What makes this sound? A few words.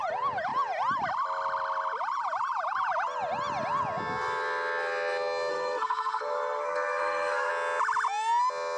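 fire engine siren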